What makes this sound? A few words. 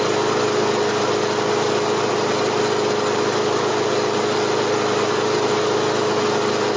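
lawn mower engine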